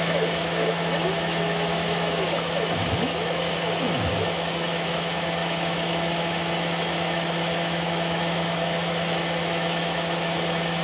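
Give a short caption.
CNC router running a program: the Quiet Cut spindle motor spins with a steady hum and whine.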